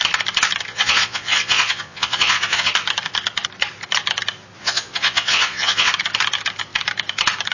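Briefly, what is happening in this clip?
Fast typing on a custom mechanical keyboard fitted with unlubed Dragon Fruit linear switches: a dense, continuous run of key clacks broken by a few brief pauses.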